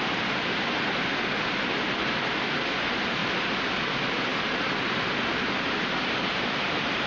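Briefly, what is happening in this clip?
Aquarium filtration and moving tank water making a steady, even rushing noise.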